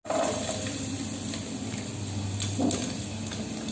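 Raisins frying in hot ghee in a pan, a faint steady sizzle, with a light knock of the wooden spatula against the pan a little before the end.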